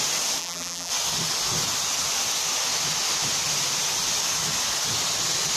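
Compressed-air gravity-feed spray gun spraying paint: a loud, steady, high hiss of air and atomised paint.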